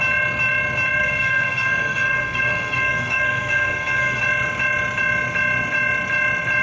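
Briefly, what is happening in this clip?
Railroad crossing warning bell ringing steadily in a fast, even rhythm while the crossing is active.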